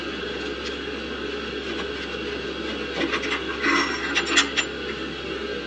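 A steady drone with a low hum under it, and a few clicks and scrapes about three and a half to four and a half seconds in as a combi boiler's recirculation pump is unscrewed and handled by hand.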